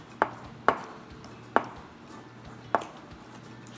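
Wire balloon whisk knocking against the side of a glass mixing bowl while beating thick batter: four sharp clacks at uneven intervals, the first two about half a second apart.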